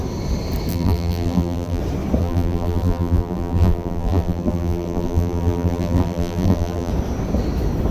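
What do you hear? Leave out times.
Two-car MTR Light Rail train passing at close range and rolling away over pointwork: a steady rumble of steel wheels on rail.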